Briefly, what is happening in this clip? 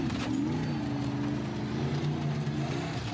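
Formula offroad buggy's engine revving hard under load.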